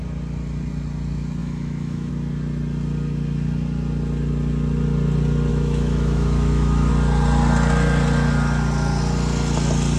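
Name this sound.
lawn mower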